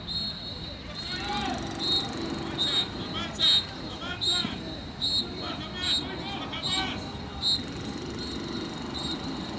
Tecnológico de Monterrey Campus Santa Fe, Santa Fe, Ciudad de México, D.F. - Training
Elite private university. College football training and construction work as background noise.
Ciudad de México, D.F., Mexico, 17 June 2015